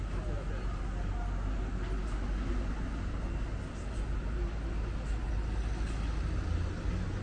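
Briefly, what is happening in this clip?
City street background: a steady low rumble of traffic with indistinct voices.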